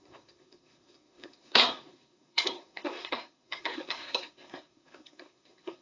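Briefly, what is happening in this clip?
A screwdriver scraping and levering at the spring clips of an Opel Vectra B's plastic air filter housing lid.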